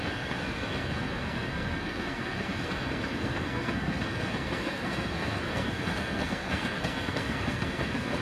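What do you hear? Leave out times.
A freight train's tank cars rolling past at steady speed: a continuous rumble of steel wheels on rail with a clatter running through it.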